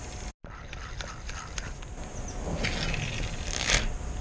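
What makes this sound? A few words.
bird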